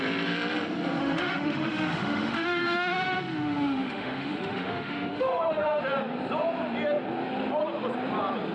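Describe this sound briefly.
Several Spezialcross autocross buggies with engines over 1800 cc racing on a dirt track, their engines revving up and down in pitch as they accelerate, shift and pass.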